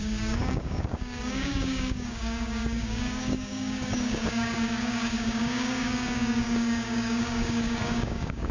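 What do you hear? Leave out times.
DJI F550 hexacopter's six brushless electric motors and propellers, heard from on board, buzzing steadily, the pitch wavering up and down as the throttle changes.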